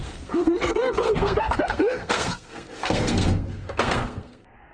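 A lit firecracker fuse fizzing and sputtering, with rustling and crunching in snow. The firecracker goes off with a loud, sharp bang at the very end.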